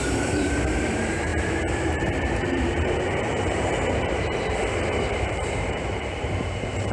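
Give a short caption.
Electric subway train pulling out of an underground platform: a steady rumble with a motor whine that rises steadily in pitch as the train accelerates away.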